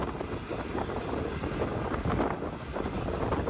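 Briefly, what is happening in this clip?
Strong wind buffeting the microphone, covering a freight train of autorack cars rolling past.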